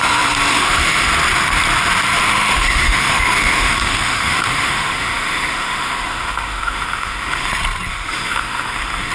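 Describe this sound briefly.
Dirt bike's engine heard from the rider's helmet camera, revving up and dropping off again and again as the bike accelerates and slows around a motocross track, blended with wind rushing over the microphone.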